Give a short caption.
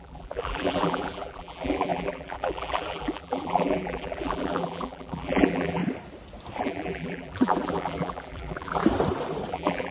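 Kayak hull pushing through dense pickerelweed, the leaves and stems brushing and swishing against it in repeated bursts.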